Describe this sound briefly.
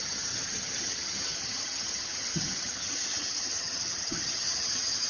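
Abrasive belt of a pot inside-sanding machine grinding the inside of a spinning die-cast aluminium pot.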